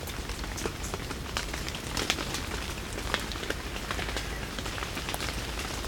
Soundscapes > Urban
Subject : Recording the morning church bells in Gergueil from under a big chestnut tree. Date YMD : 2025 September 01 Around 06h58 Location : Gergueil 21410 Bourgogne-Franche-Comté Côte-d'Or France. Sennheiser MKE600 with stock windcover. P48, no filter. Weather : Slight rain. Processing : Trimmed and normalised in Audacity. Notes : You can hear a bus park near the town hall and leave its engine on. It had more patience than I did. (I was standing in an akward position holding the H2n.)